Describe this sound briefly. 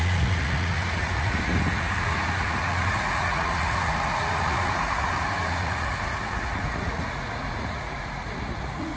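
Diesel railcar (erixx Alstom Coradia LINT) running past on the track.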